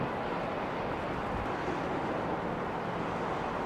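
Twin-engine jet airliner just after touchdown, its engines giving a steady, even rushing noise as it rolls out on the runway.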